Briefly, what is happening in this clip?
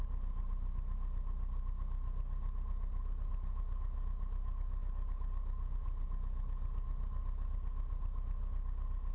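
Piper PA-28-140 Cherokee's four-cylinder Lycoming engine and propeller running steadily at low taxi power, heard from inside the cabin as an even low rumble with a thin steady whine above it.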